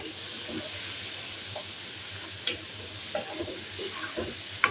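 Wooden spatula clicking and scraping against a wok while stirring onion-tomato masala, with a faint sizzle of the masala frying in oil. A few sharp clicks, the loudest near the end.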